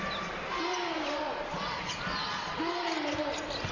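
Basketball game sound in an arena: a ball being dribbled on the hardwood court over crowd noise, with long voice-like calls rising and falling twice.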